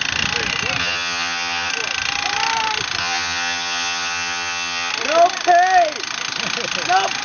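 A steady mechanical rattle from the pedal-driven winch of a human-powered catapult as it pulls the throwing arm down, with people talking over it.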